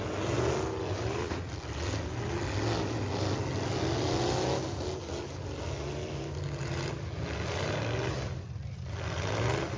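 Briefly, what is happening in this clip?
Engines of several full-size demolition-derby pickup trucks running hard at once, their overlapping revs rising and falling as the trucks spin and push through mud.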